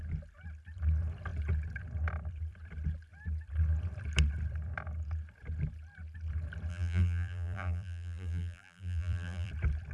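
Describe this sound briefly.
A sliding-seat rowing wherry with a cedar frame and cloth skin being rowed: water rushes and gurgles along the hull with a low rumble, and light knocks come from the oars working in their oarlocks.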